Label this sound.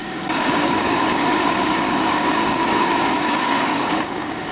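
milling machine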